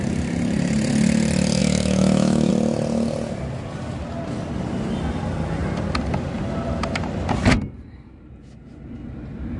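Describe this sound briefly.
Street traffic passing close by, heard from inside a parked car, over a low engine hum.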